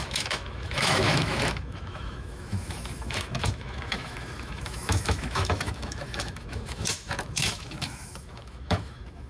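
Scattered clicks, taps and light knocks of plastic parts and loose screws as a DVD player's casing and circuit board are handled and pulled apart, with a short noisy burst about a second in and a couple of sharper clicks past the middle.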